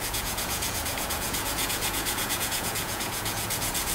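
Fine-grit (6,000) sanding pad rubbed over the painted plastic body of a model car kit in rapid, even strokes, smoothing the paint.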